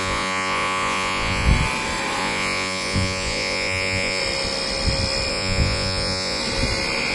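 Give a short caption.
Corded handheld electric massager running against a patient's back: a steady motor hum with irregular low thumps as the head is pressed and moved over the body.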